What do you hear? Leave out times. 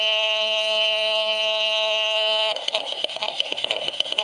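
Audio output of an HF 35C RF meter turning a cell phone's radio emissions into sound: a loud, high-pitched whining buzz that breaks into fast, irregular rat-tat clicking.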